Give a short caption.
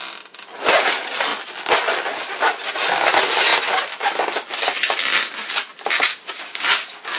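Latex twisting balloons rubbing and squeaking against each other and against the hands as they are twisted and pressed together, in quick irregular scrapes and squeaks.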